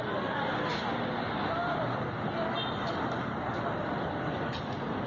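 Steady street noise, a continuous rush of traffic, with indistinct voices of people talking nearby.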